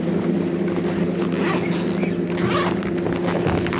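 Steady low hum of the boat's motor, with a few faint clicks and rustles of tackle being handled.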